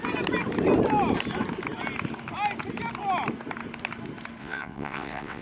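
Football players shouting to one another across an outdoor pitch: many short, distant shouts from several voices, with scattered clicks and a louder rush of noise about a second in.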